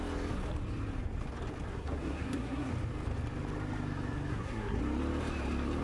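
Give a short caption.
Honda Africa Twin V-twin engine under load on a steep dirt climb, its revs rising and falling again and again with throttle and gear changes. The engine is running with an ignition fault that saps power and response, which the rider hopes is only worn spark plugs.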